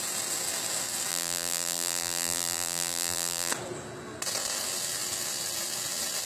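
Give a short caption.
Robotic arc welding.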